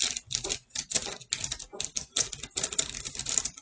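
Paper crackling and rustling in the hands as a receipt is unfolded and handled, in quick irregular crackles.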